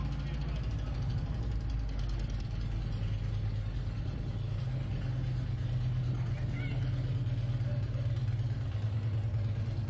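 Steady low drone of a motor vehicle engine running close by on a city street.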